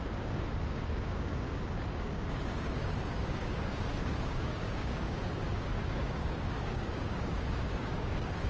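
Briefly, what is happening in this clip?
Waterfall: a large volume of water falling into a plunge pool, making a steady, unchanging rush.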